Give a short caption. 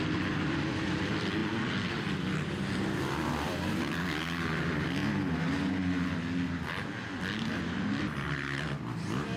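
Several motocross motorcycle engines racing, their pitch rising and falling continually as the riders open and close the throttle.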